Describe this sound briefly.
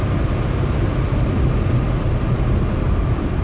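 Car cruising at motorway speed, heard from inside the cabin: steady road and engine noise with a strong low drone.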